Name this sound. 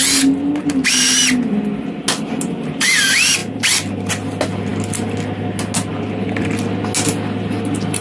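cordless driver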